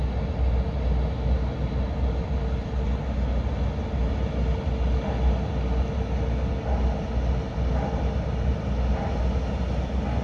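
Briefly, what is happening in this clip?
Diesel engine of a small river tug passing at a distance: a steady low drone with a faint constant hum above it.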